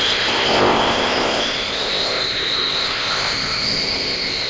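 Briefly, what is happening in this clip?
Quadcopter's electric motors and propellers in flight, heard over the FPV video downlink.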